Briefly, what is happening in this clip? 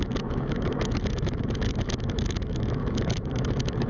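Wind buffeting the microphone of a handlebar-mounted camera on a moving bicycle, a steady low rumble mixed with tyre noise on asphalt and constant small rattles from the mount.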